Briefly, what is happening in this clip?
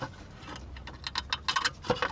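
Irregular clicks and light knocks of hard plastic parts being handled as the diffuser of a Jandy variable-speed pool pump is fitted back over the impeller.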